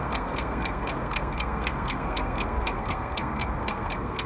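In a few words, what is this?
clock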